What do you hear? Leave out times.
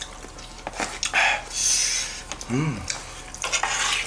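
People eating spicy stir-fried food: wet chewing and smacking, with scattered clicks of chopsticks and a spoon against a metal griddle pan and plastic containers, over a faint steady hum.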